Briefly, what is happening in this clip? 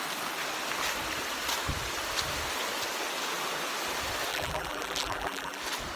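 The Virgin River rushing over rocks in the Zion Narrows: a steady rush of running water, with a few low bumps now and then.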